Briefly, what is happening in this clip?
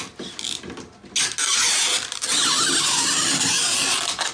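Scraping and rushing noise from hands-on work on a pneumatic screen-mesh stretcher.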